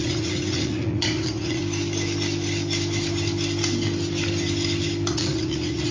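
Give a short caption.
Wire whisk beating a thick egg and cream quiche filling in a glass dish: continuous fast scraping with light ticks of the wires against the glass, over a steady low hum.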